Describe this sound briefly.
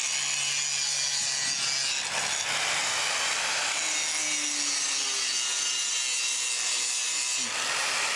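Electric angle grinder with its disc biting into a piece of rusted metal: a steady, loud, high-pitched grinding hiss.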